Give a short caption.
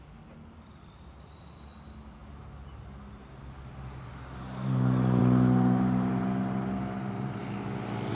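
Road traffic.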